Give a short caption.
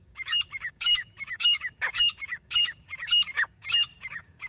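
Grey francolins calling.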